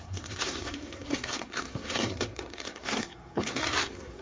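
Gift-wrapping paper being torn and crumpled off a box by hand, in irregular rustling bursts, loudest at the start and again near the end.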